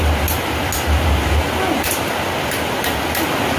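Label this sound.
snail shells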